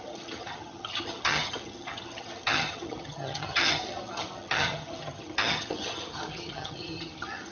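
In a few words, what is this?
spoon on pot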